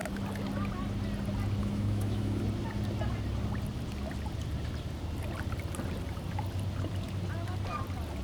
Liyu Lake, Shoufeng Township - Lake Sound
Lake Sound, There are yachts on the lake
Zoom H2n MS+ XY
Hualien County, Taiwan, 28 August